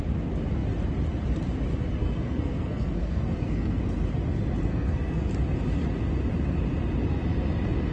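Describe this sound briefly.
Steady loud rumble of jet airliner cabin noise, deep and even throughout.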